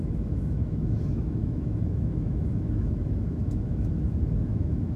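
Steady low rumble of a Boeing 737-700's CFM56-7B engines and rushing airflow, heard inside the passenger cabin during the descent to land.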